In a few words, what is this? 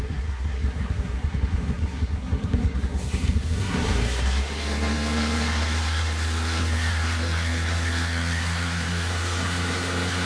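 scooter exhaust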